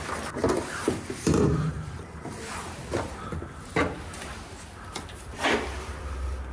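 Small plastic paint bottles being taken out of a plastic tool case and set down: a series of separate knocks and rattles, the loudest about a second in.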